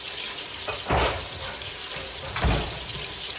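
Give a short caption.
Pork chops frying in a skillet, a steady sizzle, with a few short knocks and clunks scattered through it.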